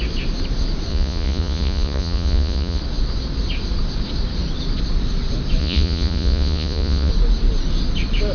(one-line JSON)
{"title": "卑南里, Taitung City - In farmland", "date": "2014-09-09 08:49:00", "description": "Birdsong, Crowing sound, Traffic Sound, the sound of aircraft flying, Train traveling through", "latitude": "22.78", "longitude": "121.12", "altitude": "36", "timezone": "Asia/Taipei"}